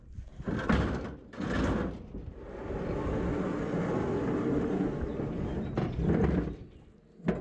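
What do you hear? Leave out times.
Aluminium trailer loading ramps being handled.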